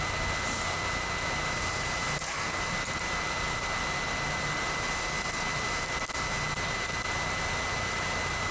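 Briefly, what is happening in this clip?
Scattered small clicks and light knocks from hands working hair and pins close to the microphone.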